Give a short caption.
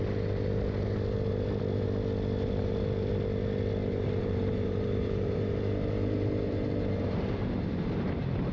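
Small-displacement mini bike engines running steadily at cruising speed.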